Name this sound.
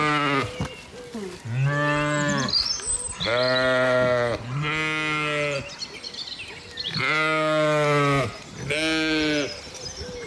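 sheep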